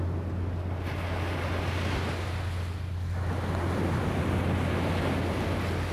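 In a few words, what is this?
ocean waves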